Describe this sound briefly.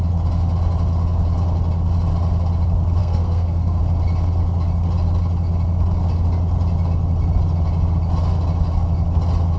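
A race car's engine running under load, heard from inside the cabin as it laps the track, a steady low drone.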